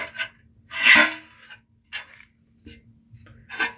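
Clicks and clatter from handling a chassis knockout punch against a stainless steel enclosure as its threaded draw stud is fitted through the pilot hole. A sharp knock opens, a louder scraping clatter follows about a second in, then a few lighter clicks.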